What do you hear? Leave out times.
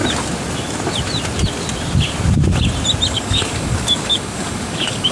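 Chicks peeping in many short, high calls, with hens clucking low now and then.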